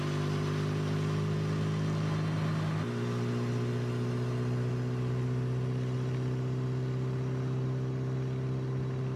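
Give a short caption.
Motorcycle engine running steadily at highway speed, with a rush of wind and road noise.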